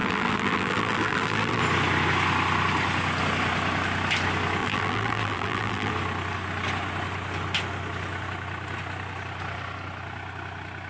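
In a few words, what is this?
tractor engine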